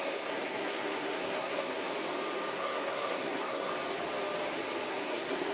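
Shark Rotator Professional Lift-Away upright vacuum running with its brush roll switched off, drawing in dry leaves on a hardwood floor. A steady rush of suction with a faint whine.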